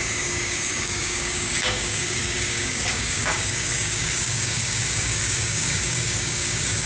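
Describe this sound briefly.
Cooling fans of a CNC machining center's electrical cabinet running up as the machine is powered on.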